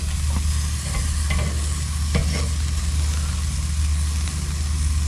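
Beef steak rolls and a steak sizzling over hot charcoal on a kettle grill grate: a steady hiss with a few faint pops, over a steady low hum.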